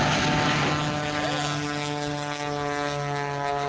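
Aerobatic biplane's propeller engine running at high power with a steady, even drone, with a loud rushing roar over it in the first second or so.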